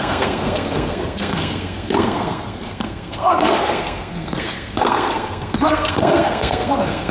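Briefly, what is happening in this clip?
Tennis rally on an indoor carpet court.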